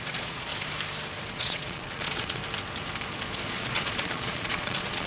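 A thin stream of liquid trickling from a spoon onto a potted plant, with irregular small ticks of drops hitting leaves and soil.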